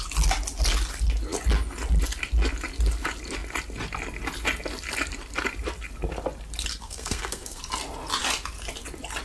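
Close-miked biting and chewing of crispy fried chicken: a dense run of crackling crunches from the battered crust, with heavy low thumps in the first few seconds and another burst of crunching near the end.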